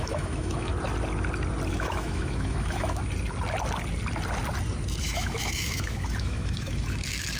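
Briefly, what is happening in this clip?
Shallow muddy floodwater sloshing and splashing as someone wades through it.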